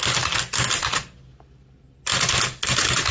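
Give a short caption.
A 1914 Blickensderfer Aluminum Featherweight, a single-element typewriter with a rotating type cylinder, being typed on. Keystrokes clack in quick runs, with a few short pauses between them.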